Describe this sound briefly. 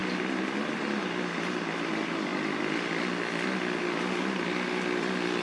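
Steady rumble of city road traffic.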